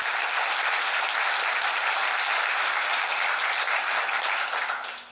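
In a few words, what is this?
audience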